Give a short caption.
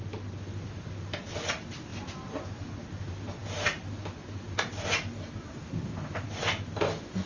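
Chalk scraping on a chalkboard in short strokes drawn along a ruler, laying in parallel hatching lines: about eight brief scratches at irregular intervals, over a steady low hum.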